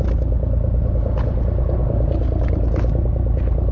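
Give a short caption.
Fishing boat's engine running at low idle, a steady low rumble, with scattered short scraping and splashing noises on top.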